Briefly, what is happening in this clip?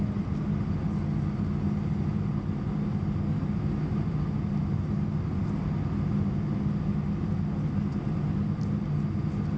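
Airbus A319 cabin noise while taxiing: a steady low drone of the jet engines and rolling airframe heard from inside the cabin.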